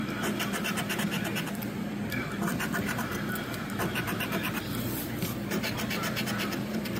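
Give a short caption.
A coin scraping the scratch-off coating from a paper lottery ticket, in runs of rapid back-and-forth strokes with short pauses between them.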